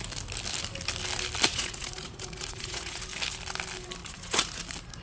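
Thin clear plastic packaging bag crinkling and crackling as it is handled and pulled open by hand, with two sharper, louder crackles, about one and a half and four and a half seconds in.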